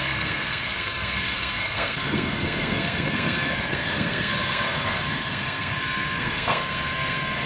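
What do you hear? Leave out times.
Tangshan-built 2-8-2 Mikado steam locomotive 3025 at close range.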